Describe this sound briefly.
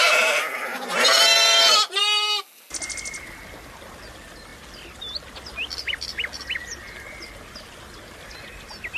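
A run of different animal calls, one after another.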